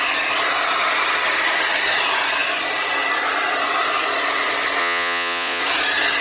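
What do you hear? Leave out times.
Handheld hair dryer running continuously, a steady rush of air over a constant motor hum, the airflow noise shifting as the dryer is moved about.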